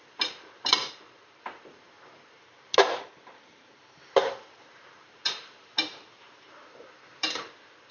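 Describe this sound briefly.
A cooking utensil stirring beef, onion, garlic and peppers in a pot.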